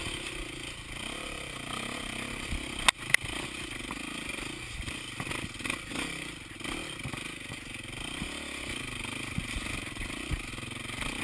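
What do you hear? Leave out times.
KTM enduro dirt bike's engine running steadily as it is ridden over a rough dirt trail, with constant rattling and clatter from the bike.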